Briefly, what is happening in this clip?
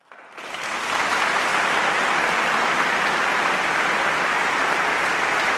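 Concert-hall audience applauding steadily.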